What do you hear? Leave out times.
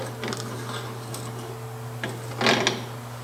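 Scattered metallic clinks and scrapes of steel tools and a long installation rod against an engine block while a bushing is worked into a balancer shaft bore.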